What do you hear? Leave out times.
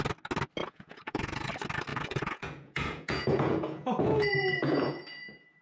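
Hammer blows knocking the cut-through remains of a worn dipper arm bush out of a mini digger's arm.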